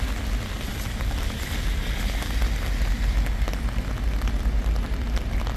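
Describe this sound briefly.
Steady rain falling outdoors, heard as an even hiss, with a constant low rumble beneath it.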